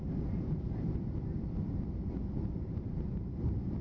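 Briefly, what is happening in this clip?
Steady low rumble of a Boeing 737-400's jet engines idling, heard from inside the cabin while the airliner waits to depart.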